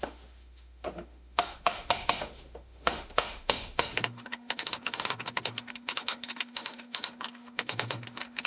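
Hammer tapping a wooden window trim strip into place. A few separate knocks come first, then runs of quick light taps from about halfway, with a steady low hum joining at the same time.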